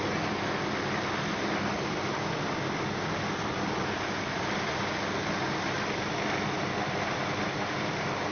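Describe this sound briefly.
Search-and-rescue helicopter hovering close by: steady, loud rotor and turbine noise with a high steady whine running through it.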